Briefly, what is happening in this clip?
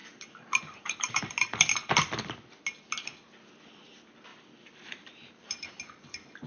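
Paintbrushes clinking against ceramic mugs of rinse water as they are swished and tapped, each clink ringing briefly.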